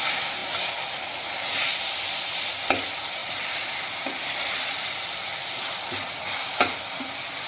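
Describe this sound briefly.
Onion and ginger-garlic masala with freshly added ground spices sizzling as it fries in hot oil in a kadai, stirred with a steel slotted spatula that knocks against the pan now and then.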